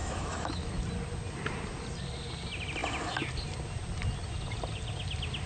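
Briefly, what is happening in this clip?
Alpine ibex grazing.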